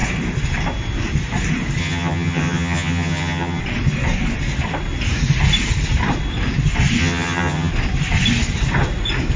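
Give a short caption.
Two-lane K-cup filling and sealing machine running.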